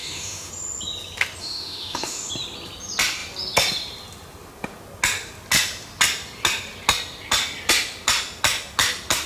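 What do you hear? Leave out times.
Wood being chopped with a hand tool: a few single strikes.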